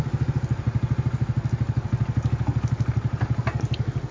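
An engine idling with a fast, even chugging pulse.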